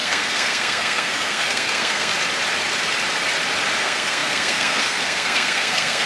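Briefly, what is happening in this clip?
Steady rain falling as an even hiss of drops.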